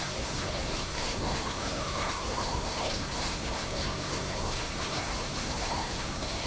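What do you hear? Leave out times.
Steady hiss of outdoor background noise, with faint, brief chirps now and then.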